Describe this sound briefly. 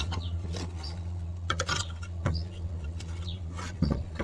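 Plastic interior trim around a car's rear cargo opening being handled while a thin camera wire is tucked in behind it.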